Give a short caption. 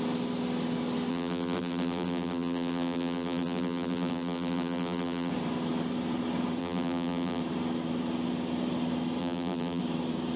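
Steady drone of a Cessna's piston engine and propeller heard from inside the cabin in flight, holding an even pitch, with an even rushing hiss over it.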